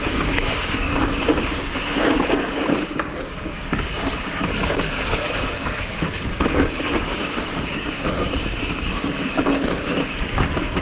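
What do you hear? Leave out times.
Mountain bike riding down a dirt trail: tyres rolling over dirt, roots and leaves, with the chain and frame rattling and wind rumbling on the microphone.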